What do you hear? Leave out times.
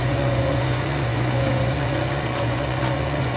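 Kobelco SK03 excavator's diesel engine running steadily while the machine digs.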